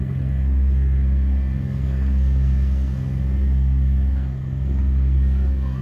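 A ship's engine running with a steady low hum that swells and fades about every second and a half, heard on board while the vessel crosses open sea.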